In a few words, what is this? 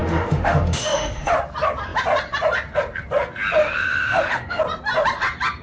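dog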